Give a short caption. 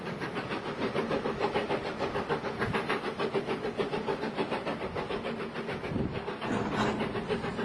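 Steam-hauled passenger train heard from one of its own coaches.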